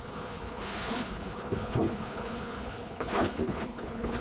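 Honeybees buzzing in a steady hum around an opened hive whose colony has been disturbed, with a few short knocks of hive woodwork being handled about halfway through.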